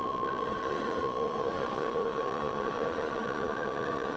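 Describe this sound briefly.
Steady vehicle noise inside a car's cabin, with a high whine rising slowly in pitch.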